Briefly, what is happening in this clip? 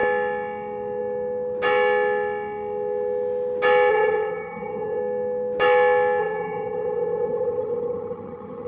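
Church bell striking the hour, played back through the sound installation in an old wooden bell tower.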